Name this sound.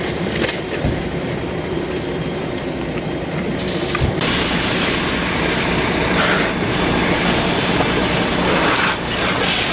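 fire hose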